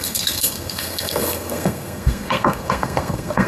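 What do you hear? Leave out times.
A keyring with a small Victorinox Swiss Army knife handled in the hands: a run of irregular light metallic clicks and clinks.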